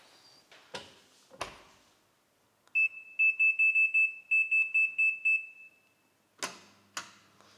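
Built-in electric oven's control panel beeping: a rapid run of short high beeps, about five a second, in two groups with a brief pause, as the oven is set to bake at 200 degrees for 10 minutes. A few sharp clicks and knocks come before the beeps and twice more after them.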